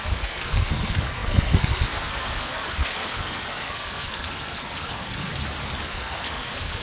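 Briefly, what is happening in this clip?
Heavy rain falling steadily in a storm, a dense even hiss.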